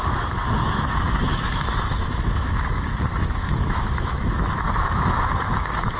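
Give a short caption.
Skis hissing and scraping on groomed snow during a downhill run, swelling and fading with the turns, under a steady low rumble of wind buffeting the camera microphone.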